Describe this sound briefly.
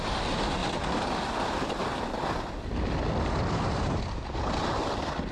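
Steady rush of wind buffeting the microphone of a camera carried down a ski slope at speed, mixed with the hiss and scrape of sliding on groomed, packed snow, swelling and easing with the turns.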